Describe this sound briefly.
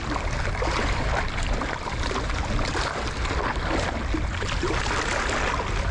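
Loud, steady wind rumbling on the microphone over the wash of sea water along the shore.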